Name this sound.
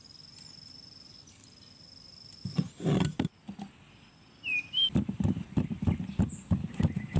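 mortar and pestle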